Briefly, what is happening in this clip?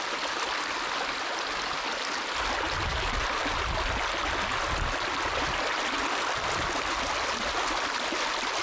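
Rushing water.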